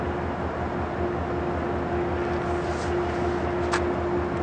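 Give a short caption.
Steady low rumble with a constant hum from a train's diesel engine running at the station.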